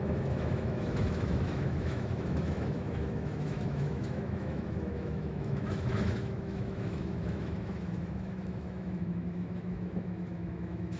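Scania K230UB bus's five-cylinder diesel engine running as the bus drives along, heard from inside the passenger saloon. In the second half the engine settles to a steady hum, with a few short clatters from the bodywork.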